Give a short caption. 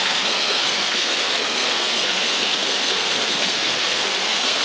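Shallow, fast-flowing river water rushing and splashing around stones, a loud, steady rush close by.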